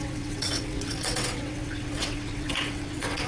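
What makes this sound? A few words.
plastic tray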